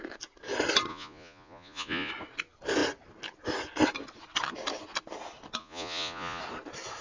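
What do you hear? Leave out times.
Two people eating noodles in broth: irregular slurps and chewing, close up.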